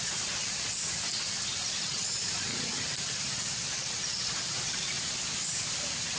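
Steady outdoor background noise, with faint high chirps now and then and a single small click about one and a half seconds in.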